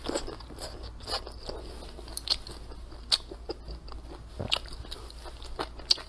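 A person chewing stir-fried cured pork and velvet antler mushrooms close up: wet chewing broken by many irregular crisp crunches.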